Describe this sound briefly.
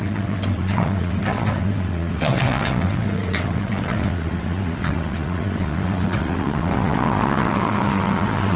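Heavy demolition machinery running steadily, with repeated crashes and clatter of building debris breaking and falling.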